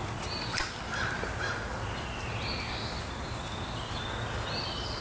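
A single sharp click about half a second in, over faint birds calling in the background.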